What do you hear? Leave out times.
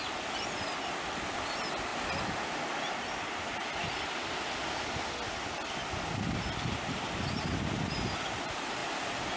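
Steady rush of breaking ocean surf.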